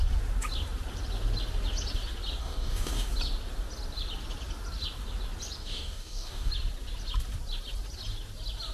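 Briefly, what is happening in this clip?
A pigeon cooing.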